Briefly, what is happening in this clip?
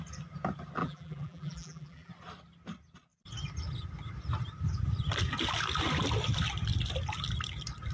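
Water poured from a metal bucket into the tube well pump's pipe, splashing and gurgling in two louder pours, to prime the pump before the diesel engine is started. Before that, a fainter trickle of diesel poured through a funnel into a plastic jerrycan.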